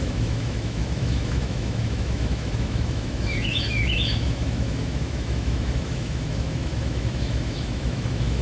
Soundscapes > Nature
BIRDSong-Samsung Galaxy Smartphone, CU Carolina Wren Calls, Other Birds, Rain Nicholas Judy TDC
A carolina wren calling with other birds and rain.